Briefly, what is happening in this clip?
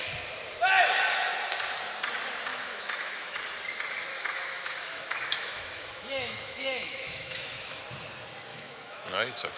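Badminton doubles rally in a sports hall.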